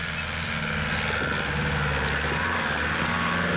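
Off-road 4x4's engine running hard under load, growing steadily louder.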